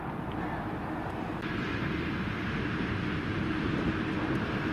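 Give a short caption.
Aircraft passing overhead.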